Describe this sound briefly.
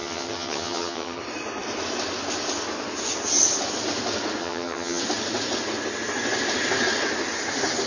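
CPTM electric commuter train running past on the adjacent track.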